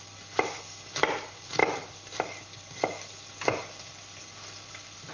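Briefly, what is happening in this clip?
Kitchen knife chopping a shallot on a bamboo cutting board.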